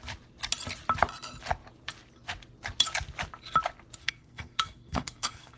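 Wooden pestle pounding shredded green papaya in a clay mortar for som tam, with a metal spoon clinking against the mortar as the salad is turned. Irregular knocks and clinks come a few each second.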